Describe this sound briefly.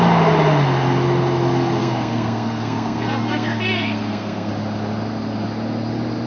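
Jet ski engine revving up as it accelerates away towing an inflatable tube.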